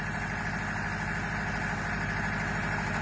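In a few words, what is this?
crawler loader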